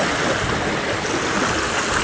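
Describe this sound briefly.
Small sea waves washing onto a sandy beach.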